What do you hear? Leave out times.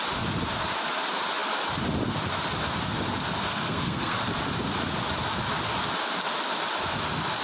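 Heavy downpour falling steadily on a corrugated metal roof.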